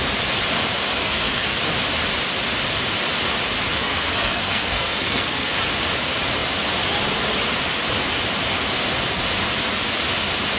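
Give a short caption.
A tall waterfall plunging into its rock pool: a steady, even rush of falling water, with a hissing edge and no breaks or changes.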